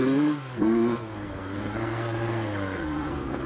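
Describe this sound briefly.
KTM dirt bike engine being ridden hard, revving up and dropping back again and again as the throttle is opened and shut through the gears.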